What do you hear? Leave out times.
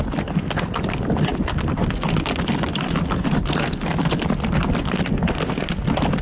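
Horse hooves clip-clopping: a continuous, irregular stream of hoofbeats over a steady low noise.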